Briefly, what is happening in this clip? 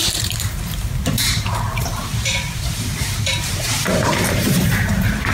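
Young Bornean-type orangutan infant mouthing and biting at a large tomato that is too big for her mouth.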